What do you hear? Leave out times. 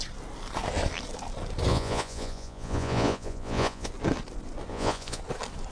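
Close-miked crunching of refrozen shaved ice being bitten and chewed.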